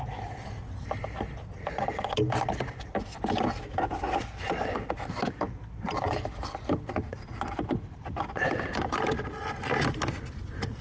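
Hands working up under a car's dashboard: irregular rubbing, scraping and clicking against plastic trim, the wiring loom and a metal bracket, busiest from about one and a half seconds in.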